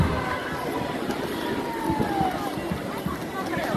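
Busy city ambience: a hubbub of distant voices and shouts, with one long drawn-out voice in the middle, over a low rumble of traffic.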